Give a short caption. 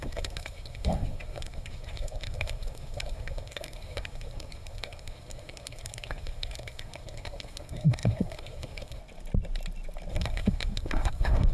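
Underwater ambience heard from a camera below the surface.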